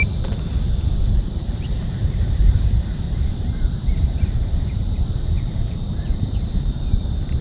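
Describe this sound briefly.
Steady high-pitched chorus of insects shrilling, with a low rumble underneath.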